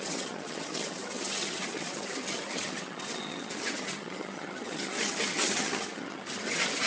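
Thin clear plastic wrapping rustling and crinkling as hands pull a laptop out of its protective bag, in irregular bursts that are louder past the middle and near the end.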